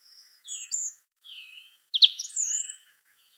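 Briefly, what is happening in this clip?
Small songbirds chirping and calling.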